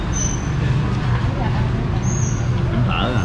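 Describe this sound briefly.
Steady low rumble of street traffic, with people talking in the background.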